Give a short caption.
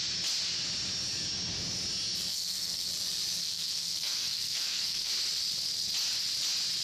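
Panasonic robot's wire-fed arc-welding torch welding steel.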